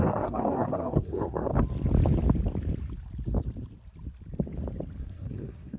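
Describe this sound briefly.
Wind buffeting the microphone in loud, uneven gusts, over small waves lapping at a pebbly shore.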